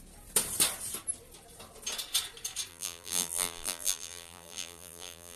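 Steel shelf-rack frame parts clicking and rattling against each other as they are handled and fitted together, in a quick irregular series of sharp clicks.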